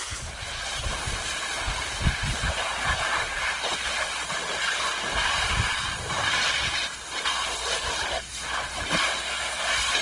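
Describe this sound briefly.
Garden hose spraying water onto a fabric sail cover and the wooden dock.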